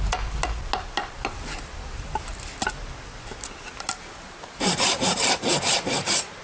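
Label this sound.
handsaw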